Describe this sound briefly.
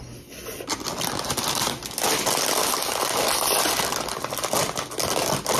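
Close-miked crinkling and crunching as a burrito bowl is dug into: a few light clicks and a knock.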